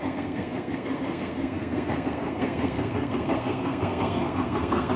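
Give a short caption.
A train rolling on rails.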